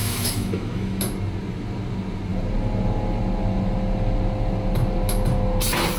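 A train's stainless-steel vacuum toilet flushing: a hiss of rinse water as it starts, then a steady whine that builds for a few seconds, then a loud whoosh of suction about six seconds in, with a few sharp clicks of the mechanism. The steady low rumble of the train runs underneath.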